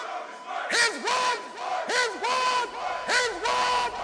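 A crowd of voices shouting together in a quick series of short, loud calls, each rising and falling in pitch, about every half second.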